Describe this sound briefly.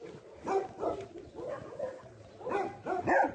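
Several dogs barking, short barks coming in irregular bursts, some overlapping.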